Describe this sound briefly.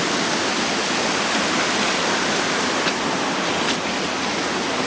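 Steady rushing of water pouring into a stream at an outfall, with a few faint clicks.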